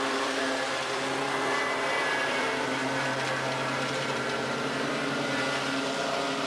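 Walk-behind lawn mower engine running steadily under load while cutting grass, a constant hum that keeps an even pitch.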